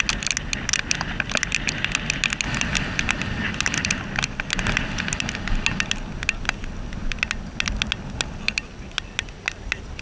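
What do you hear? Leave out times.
Dense, irregular sharp clicks and crunching close to the microphone, from medical gear being handled and feet shifting on gravel.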